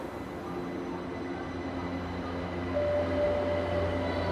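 São Paulo Metro Line 2 train running in the station with a steady mechanical hum. About three seconds in it gets louder and a single steady high tone sounds for over a second.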